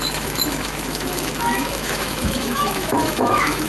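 Chicken curry simmering in a frying pan with a soft, steady sizzle as chopped red bell pepper is tipped in from a plate. A few sharp knocks sound near the end, the loudest just before it ends.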